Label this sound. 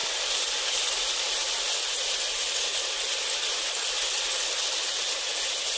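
hiss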